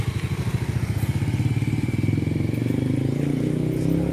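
Small motor scooter's engine running as it passes close by and rides off. Its pitch rises through the second half.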